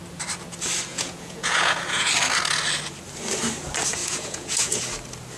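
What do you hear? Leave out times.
Felt-tip fabric marker writing on paper: a series of short, irregular scratchy strokes as letters are drawn.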